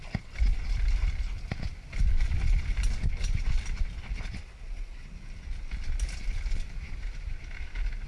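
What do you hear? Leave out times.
Wind buffeting the microphone and a jolting rumble with knocks from moving fast over a rough dirt trail.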